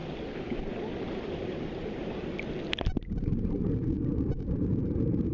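Pool water splashing at the surface, then about halfway through the microphone goes underwater with a click and the sound turns to a muffled low rumble of bubbling water as air is breathed out.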